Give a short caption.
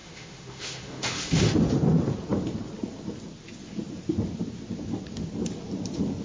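Thunder.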